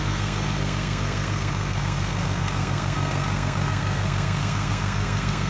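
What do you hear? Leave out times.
SAME Frutteto 60 tractor's diesel engine running steadily under load, driving a rear-mounted rotary tiller through dry soil.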